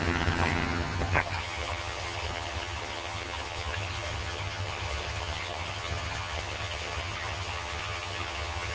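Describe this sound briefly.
Jeep Gladiator engine running with a deep low rumble as the truck crawls over logs.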